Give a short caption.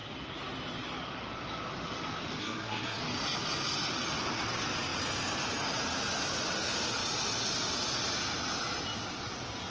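Airbus A330-200 jet airliner passing low overhead on final approach.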